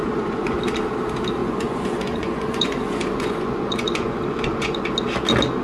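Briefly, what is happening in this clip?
Scattered small plastic clicks and taps as a speedometer instrument cluster's circuit board is handled and lifted off its plastic housing.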